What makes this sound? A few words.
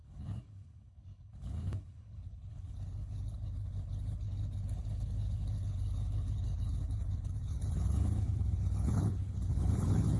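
car engine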